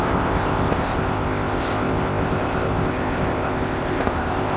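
Steady in-flight cabin noise inside a Boeing 787-9 airliner: the even rush of airflow and engine sound, with a low hum underneath.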